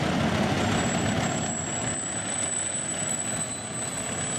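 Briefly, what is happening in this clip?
Fire truck's diesel engine running loudly as the truck pulls out of the station bay.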